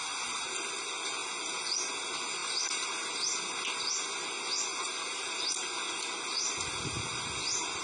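Insects droning steadily in a high hiss, with short rising chirps every half second to a second. Soft low chewing sounds come in near the end.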